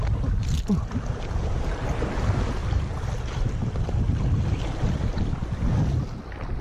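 Wind buffeting the microphone: a steady, rushing rumble with no pauses.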